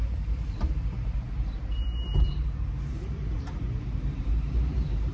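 Steady low rumble inside a parked SUV's cabin, with a short high beep and then a single knock about two seconds in, and a few faint clicks, as the rear liftgate is being opened.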